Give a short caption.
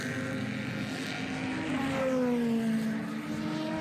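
Several race car engines passing at speed one after another, their notes overlapping and gliding down in pitch as each goes by.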